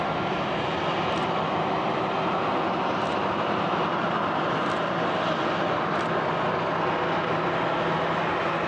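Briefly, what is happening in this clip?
A Boeing 777's twin GE90 turbofans at takeoff thrust. The engine noise is loud and steady as the jet rolls down the runway, lifts off and climbs away.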